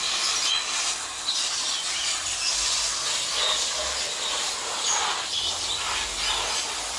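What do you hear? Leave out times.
Jet of water hissing and splashing as palm fronds are washed clean for nesting material, unsteady as the spray moves over them. Small birds chirp in the background.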